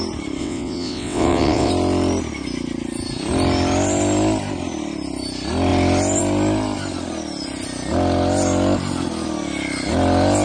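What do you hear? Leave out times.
Backpack brush cutter's small engine running steadily.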